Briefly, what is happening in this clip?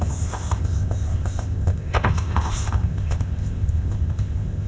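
Paper and journal pages being handled: scattered short rustles and scrapes over a steady low rumble.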